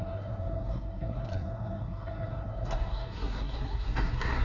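Dash warning buzzer beeping steadily with the key on. About two and a half seconds in, the starter cranks the semi truck's Caterpillar diesel and the buzzer stops. The engine fires and settles into a deep idle near the end, a cold start before warm-up.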